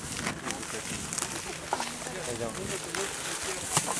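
Several people talking indistinctly at once, with a few short clicks and rustles of handling and a sharp click just before the end.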